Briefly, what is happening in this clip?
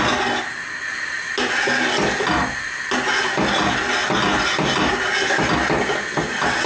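A spoon stirring milk in a stainless steel saucepan, with frequent irregular clinks and scrapes against the sides and bottom of the pot.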